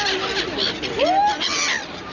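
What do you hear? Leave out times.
A flock of black-headed gulls calling over one another, many short overlapping cries, with a few louder rising-and-falling calls. People's voices mumble underneath.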